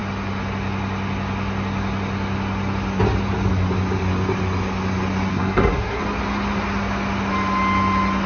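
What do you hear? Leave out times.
Front-loader garbage truck's diesel engine running at raised revs.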